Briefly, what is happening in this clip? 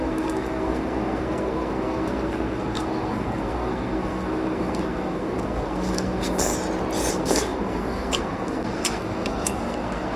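Chopsticks clicking lightly against an enamelled cast-iron pan now and then, with soft eating sounds, over a steady low hum of the room.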